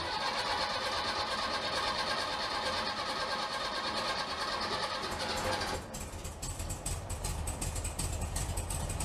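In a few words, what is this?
car engine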